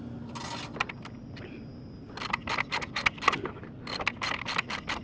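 Socket ratchet clicking in a quick run of strokes through the second half as it backs out a rusted exhaust flange bolt, with a wrench holding the other end; a single metallic click near the start.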